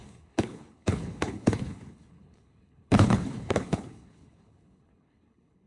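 A 36-shot big-bore firework cake's last aerial shells bursting: a string of sharp bangs, several in the first two seconds and another cluster about three seconds in, each with a fading tail. The shots die away about five seconds in as the cake finishes firing.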